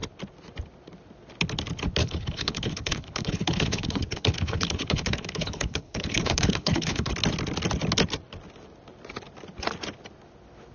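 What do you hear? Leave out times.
Fast typing on a computer keyboard: two long runs of rapid keystrokes with a lull of scattered clicks in between.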